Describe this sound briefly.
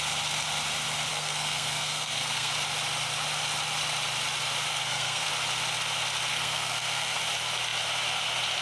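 Heavy diesel dump truck running slowly with its box raised while gravel pours from the tailgate in a tail spread: a steady low engine note with a hiss of sliding stone.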